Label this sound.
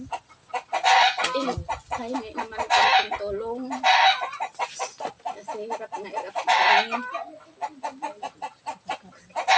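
chicken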